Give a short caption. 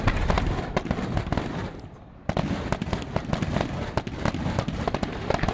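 Senatore Fireworks aerial display shells bursting in quick, overlapping succession: a dense volley of bangs and crackle.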